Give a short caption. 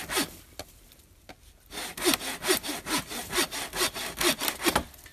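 A hand saw cutting through a fallen pine limb in runs of quick back-and-forth strokes, stopping briefly between runs.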